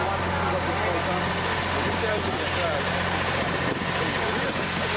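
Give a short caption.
The engine of a cane elevator at a canal-side loading point running steadily with a low hum, with voices chattering in the background.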